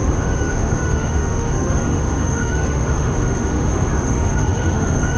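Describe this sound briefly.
Outdoor background noise.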